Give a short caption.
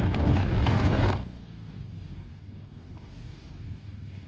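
Water-cooled Kuba Alterra 350 4x4 ATV riding over a rough dirt track, heard up close: engine running under wind on the microphone, with many short knocks and rattles from the bumpy ride.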